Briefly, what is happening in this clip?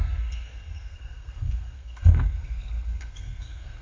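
Badminton rally on a wooden sports-hall floor.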